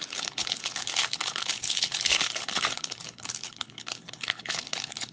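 Thin plastic sleeve of a trading-card pack crinkling and crackling without a break as hands work the cards out of it.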